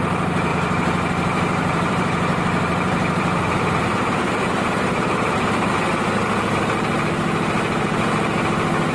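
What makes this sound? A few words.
diesel engine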